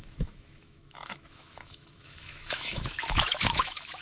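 A burbot let go down an ice-fishing hole: a couple of knocks as it is handled, then water splashing and sloshing in the hole about three seconds in.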